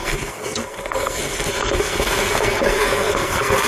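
Irregular underwater clicks and crackling, coming thicker and louder near the end: reed stems scraping and knocking against a spearfisher and his gear as he pushes through a dense reed bed.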